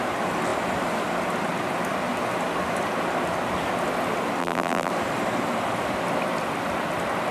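Wet squelching and squishing of a hand kneading marinated chicken pieces with a thick onion-and-spice paste in a glass bowl, continuous and even.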